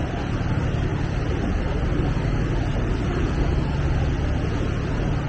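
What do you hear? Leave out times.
Steady low drone of a sightseeing ship's engine under way, with an even rushing noise of wind and water over it.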